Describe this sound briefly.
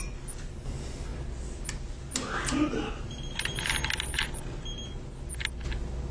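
Scattered clicks and light taps from handling a Leica 1205 total station and its keypad.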